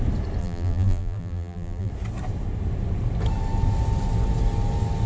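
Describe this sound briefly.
Car driving on a paved road, heard inside the cabin: a steady low rumble of engine and tyres.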